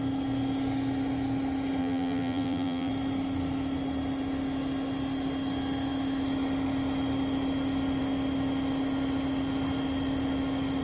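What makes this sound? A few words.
crane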